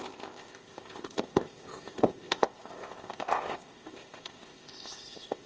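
Knocks, clicks and rattles of a Masport rotary push mower, engine off, being wheeled over a concrete footpath and brought to a stop. The loudest knocks come between about one and three and a half seconds in.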